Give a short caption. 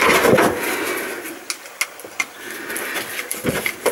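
Handling clicks of a screwdriver turning the screw of a metal hose clamp on a plastic water-filter housing.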